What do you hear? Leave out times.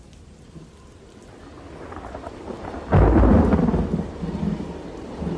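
Thunderstorm.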